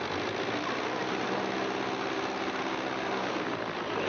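Small propeller plane's engine idling steadily, a continuous drone.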